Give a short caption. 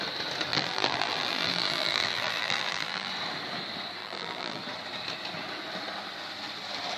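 Hornby OO-gauge model locomotive running around the track: its small electric motor whirring and its wheels clicking along the rails. The sound grows louder and fainter as the locomotive comes near and moves away around the layout.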